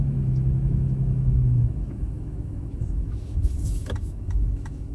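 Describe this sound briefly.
Car moving slowly, with a steady low engine and road rumble and scattered light clicks and rattles.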